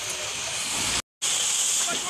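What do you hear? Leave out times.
Heavy diesel demolition machinery running: a wheel loader's engine rumbling and labouring as it pushes into rubble, with debris clattering and voices in the background.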